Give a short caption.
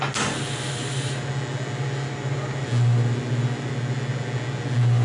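Stainless steel tubes and a locking clamp clinking and clanking against a steel welding table as a frame is set up, in scattered bursts over a steady low hum.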